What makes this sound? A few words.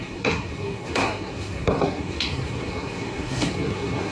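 knife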